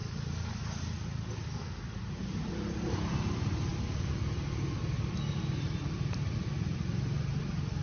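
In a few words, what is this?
vehicle engine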